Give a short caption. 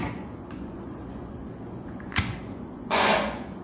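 Handling noise at a repair bench.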